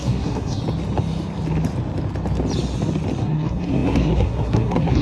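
Footsteps on a paved street as the person filming walks along, a string of light irregular knocks over a low steady hum.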